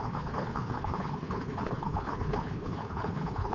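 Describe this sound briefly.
Yellow plastic lottery balls tumbling inside a clear acrylic lottery drum, a continuous rapid clatter of small clicks as the balls are mixed before a number is drawn.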